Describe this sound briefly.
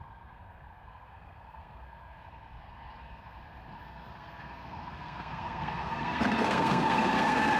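Union Pacific freight train's diesel locomotives approaching, with a high steady whine growing louder.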